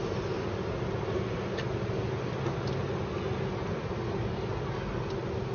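An engine running steadily with a low, even drone and a constant hum.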